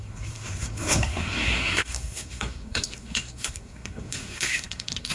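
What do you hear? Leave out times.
WD-40 aerosol can sprayed through its red straw onto the crank bolt.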